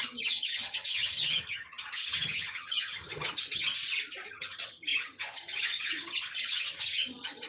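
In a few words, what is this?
budgie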